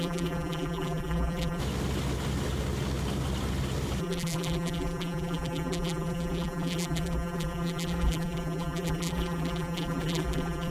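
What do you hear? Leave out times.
Steady, loud drone of a transport aircraft's engines in flight, mixed with rushing air, heard from inside the cargo hold with the rear ramp lowered and open. It holds unchanged throughout.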